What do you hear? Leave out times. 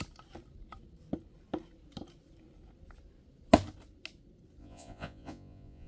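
Axe chopping dry branches for firewood: irregular blows of wood being struck and split.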